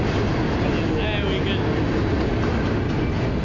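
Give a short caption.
Freight cars of a mixed train rolling past: a steady rumble of steel wheels on rail.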